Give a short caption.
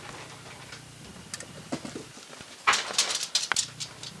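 Rustling and clicking handling noise as the camera is swung around.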